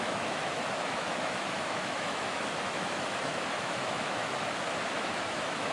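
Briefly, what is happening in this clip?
Swift stream running high after rain, rushing and splashing over granite boulders in a steady, even roar of water.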